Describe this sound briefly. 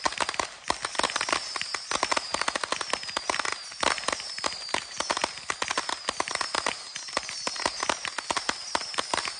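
A rack of large and small Roman candles firing together, giving rapid, continuous popping.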